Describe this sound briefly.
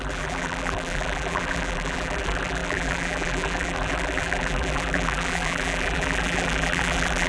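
Street ambience dominated by a car engine running nearby.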